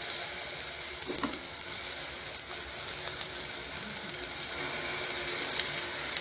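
Semolina batter sizzling in hot oil in a frying pan as a steel spoon spreads it out: a steady high hiss with many small crackles.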